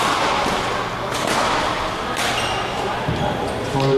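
Badminton racket strikes on a shuttlecock during a rally: a sharp crack from an overhead smash just after the start, then lighter hits about once a second.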